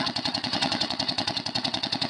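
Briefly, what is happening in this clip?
A 7.5 hp pump-set engine running steadily at a constant speed with a fast, even firing pulse. It is driving the water pump that feeds water down the drill pipe during borewell drilling.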